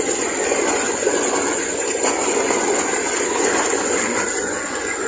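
Massey Ferguson tractor's diesel engine running steadily, driving an old tubewell pump through a flat belt.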